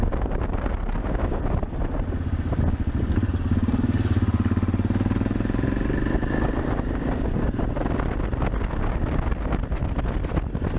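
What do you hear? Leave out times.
Yamaha Ténéré 600's single-cylinder engine running while riding, under heavy wind noise on the bike-mounted camera's microphone.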